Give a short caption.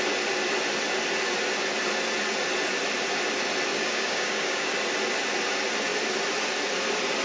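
Steady whirring of fans running under heavy load: an electric fan heater blowing on its high setting together with the power inverter's cooling fan, as the inverter draws about 105 amps from a 12-volt LiFePO4 battery.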